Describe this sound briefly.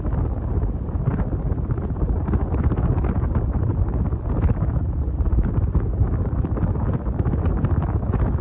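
Casablanca Wailea ceiling fan running on a replacement start/run capacitor, its airflow buffeting the microphone with a steady, loud wind noise.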